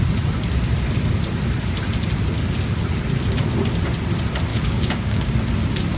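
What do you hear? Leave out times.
Heavy rain pouring onto pavement, steady throughout, with many sharp drop ticks over a continuous low rumble.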